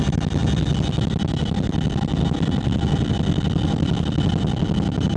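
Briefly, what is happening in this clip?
Boeing CH-47 Chinook in flight, heard from inside the cabin: a loud, steady drone from its twin turboshaft engines, tandem rotors and transmission, with a steady high whine over a deep rumble.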